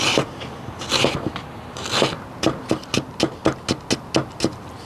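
Chef's knife cutting a carrot on a cutting board: three slower slicing strokes about a second apart, then from about halfway a steady run of sharp knife taps on the board, about four a second, as the carrot is cut into thin strips.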